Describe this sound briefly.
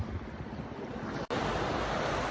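Small waves washing up a sandy beach and drawing back, in slow swells.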